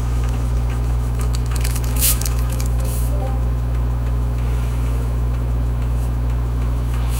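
A metal mechanical pencil scratching lightly on paper in short strokes, heard most about two to three seconds in and again near the end. A steady low electrical hum runs underneath.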